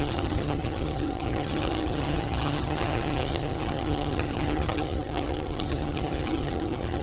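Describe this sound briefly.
Bicycle riding noise: wind buffeting the bike-mounted camera's microphone in gusts, over the rushing of tyres on the road and a steady hum.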